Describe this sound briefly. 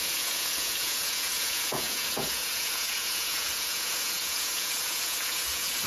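Flour-coated chicken pieces frying in hot oil, a steady sizzle.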